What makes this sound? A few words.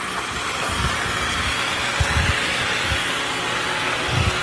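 rain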